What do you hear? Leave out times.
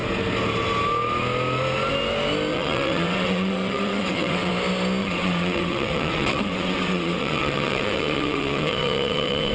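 Porsche 997 race car's flat-six engine under hard driving, its pitch climbing as it pulls through the gears and dropping as it brakes and downshifts, over and over.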